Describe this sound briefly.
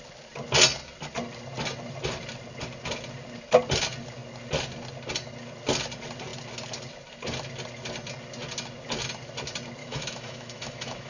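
Electric drum-type power drain auger running: a steady motor hum with the spinning cable rattling and clanking as it is hand-fed off the drum into the drain line.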